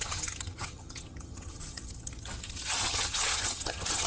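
Clear plastic candy wrapper crinkling as it is pulled open by hand. The crinkling is faint and scattered at first, then gets louder and denser about three seconds in.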